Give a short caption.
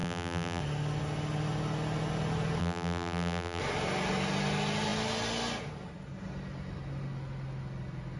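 Ford 6.0 Powerstroke turbo-diesel V8 pulling hard in fourth gear, heard from inside the cab, with a rising rush and hiss as the revs climb while the worn-out clutch slips.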